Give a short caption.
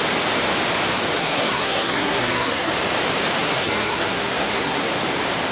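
Steady, even rush of large breaking ocean surf, with no distinct wave crashes standing out.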